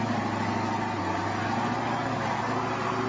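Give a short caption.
Rock crawler buggy's engine revving hard under load as it claws over creek boulders.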